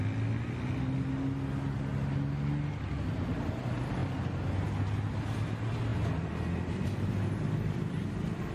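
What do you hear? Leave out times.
Busy street-market ambience: people talking all around and motor vehicle engines running close by, their pitch rising and falling as they move.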